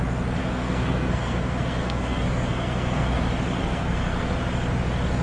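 Armored SWAT truck's engine idling steadily as a low, even hum, with a faint high pulsing about twice a second over it.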